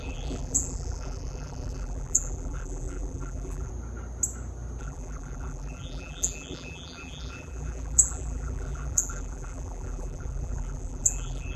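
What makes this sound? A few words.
bird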